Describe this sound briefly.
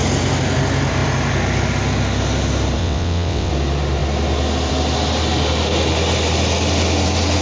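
Road traffic passing close.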